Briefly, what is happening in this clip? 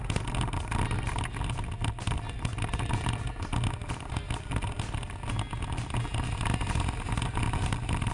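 Jeep Wrangler driving slowly over a rough dirt track: a steady low rumble of engine and road noise with irregular jolts, picked up by a camera mounted on the hood.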